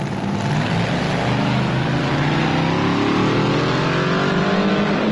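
Off-road vehicle's engine at wide-open throttle accelerating away down a drag strip, its pitch rising steadily for about four seconds, then falling sharply near the end. Another engine idles steadily underneath.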